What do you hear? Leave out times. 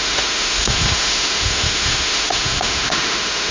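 A large knife blade chopping and notching a thin bamboo strip against a log.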